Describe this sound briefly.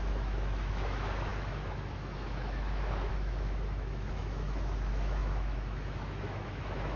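Sea surf.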